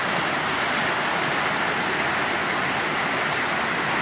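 Small waterfall rushing steadily over rocks, an even, unbroken noise of falling water.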